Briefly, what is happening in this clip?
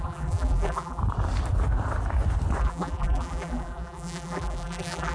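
Footsteps on a gravel path at a regular walking pace.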